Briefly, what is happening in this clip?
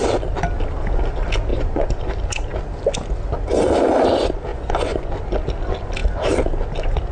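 Close-miked eating: a person slurps noodles and chews wet, spicy food, with soft mouth clicks throughout and about six louder slurps.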